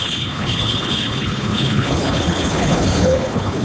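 Loud, steady outdoor street noise: a dense low rumble, with a faint high whine during the first two seconds.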